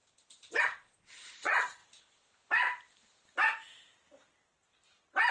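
A beagle puppy barking at its own reflection in a glass door: five short, high barks, the first four about a second apart, the last after a pause of nearly two seconds.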